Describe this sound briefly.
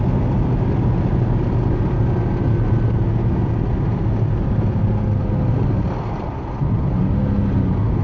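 Lister Bell Lancia Stratos replica's engine running under way, heard from inside the cabin, its revs climbing and falling several times as the car is driven.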